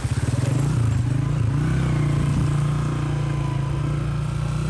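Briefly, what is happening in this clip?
Motorcycle engine running steadily.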